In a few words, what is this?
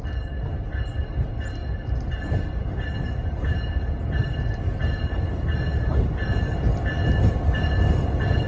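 train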